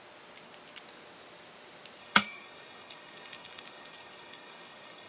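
A flat brush pouncing paint onto a glass wine glass, making faint scattered ticks. About two seconds in there is one sharp tap on the glass that rings briefly.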